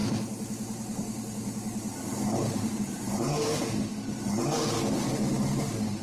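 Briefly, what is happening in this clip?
1972 Chevrolet Chevelle's engine running through a custom exhaust, revved up and back down several times.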